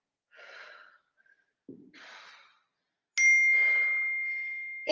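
A woman breathing hard from exertion, two short forceful exhalations, then a single bright ding: one clear tone that starts sharply a little past halfway and fades over under two seconds.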